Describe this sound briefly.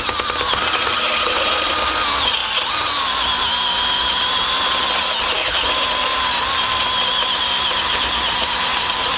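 Cordless drill running steadily under load, drilling out the old bushing from a rusted leaf-spring hanger; a continuous motor whine that wavers slightly in pitch as the bit bites.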